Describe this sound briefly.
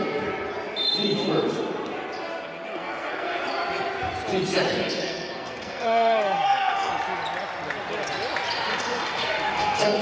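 Basketball game sounds echoing in a school gymnasium: players' and spectators' voices, with a basketball bouncing on the hardwood court.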